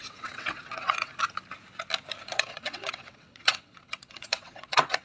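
Irregular small plastic clicks and taps as wiring harnesses are pressed into clips and connectors inside a robot vacuum's plastic chassis, with a couple of sharper clicks near the end.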